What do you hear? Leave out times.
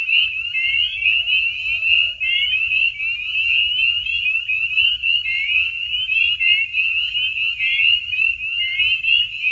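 A dense chorus of spring peepers, many high peeps overlapping without a break, the spring breeding chorus of a vernal pool.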